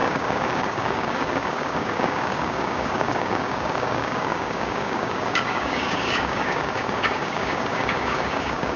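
Steady rain falling. About five and a half seconds in and again near the end come a few short scrapes of a metal spatula against a large iron wok.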